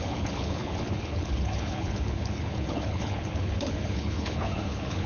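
Thick egg curry gravy bubbling in a steel pan, a steady low bubbling with scattered soft pops, still going just after the gas has been turned off.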